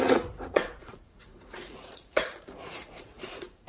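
Hands fitting a small LiPo battery and its wires into the battery slot of an EPP foam fuselage, making irregular rustling, crinkling and scraping with a few short, sharper scrapes.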